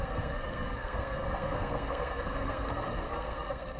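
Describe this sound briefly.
Steady rushing of wind and tyre noise from a 29er mountain bike rolling along a dirt fire road, heard through a ride-mounted camera, with a constant low hum under it.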